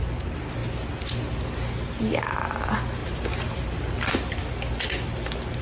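Sharp plastic clicks and taps as a part is fitted onto an Rx7 Superlite hair dryer: a few single clicks, with two close together about five seconds in.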